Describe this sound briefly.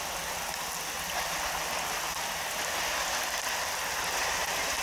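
Steady rain falling, with the C12 66 steam tank locomotive working its train in the distance.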